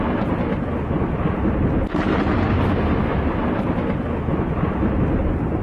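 Thunderstorm: loud, continuous rumbling of thunder over rain, with a sharp fresh peal about one and a half seconds in.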